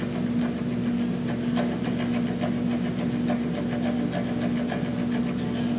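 A steady low hum with faint, irregular clicks and rustles scattered through it.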